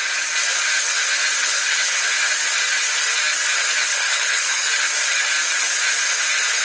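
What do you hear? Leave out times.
Angle grinder running under load, its dry-drilling bit grinding through hard ceramic tile: a loud, steady hissing grind with a motor whine.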